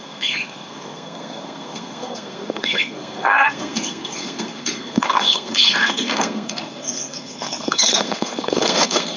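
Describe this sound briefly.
A rainbow lorikeet clambering about its wire cage: its beak and feet clink on the metal bars and steel bowl.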